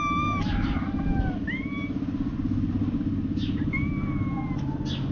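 Stray domestic cats meowing for food: several short meows a second or two apart, some rising in pitch, over a steady low rumble.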